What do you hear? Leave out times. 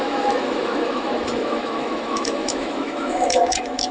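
Steady workshop hum with faint wavering tones.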